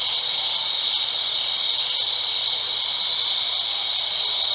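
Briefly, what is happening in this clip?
Night insect chorus of crickets: a steady, high-pitched continuous drone that does not change.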